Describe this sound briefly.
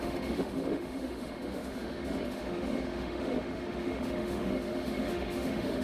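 Interior running noise of a UTDC H6 subway car: a steady rumble of wheels on rail with a humming electric motor whine and a few clicks over rail joints.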